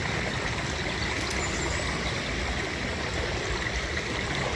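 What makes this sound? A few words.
stream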